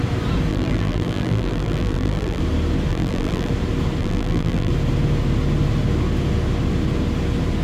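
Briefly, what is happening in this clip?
Interior ride noise of a 2016 New Flyer XDE60 articulated diesel-electric hybrid bus underway: a continuous low drivetrain and road rumble that swells at times, with a steady tone running through it.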